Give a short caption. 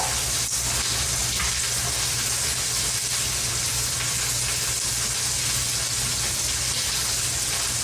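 Green chillies and fried tofu strips sizzling in a nonstick wok, stir-fried with a wooden spatula.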